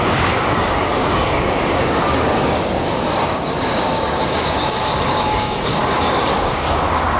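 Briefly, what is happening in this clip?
Twin-engine Airbus A320-family jet airliner on final approach passing low overhead.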